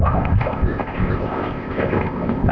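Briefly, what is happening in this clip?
Wind buffeting the microphone and water sloshing against the plastic hull of a Hobie Revolution 13 kayak on a swelly sea.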